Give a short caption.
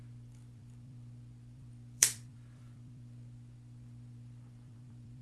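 Wire cutters snipping a floral stem.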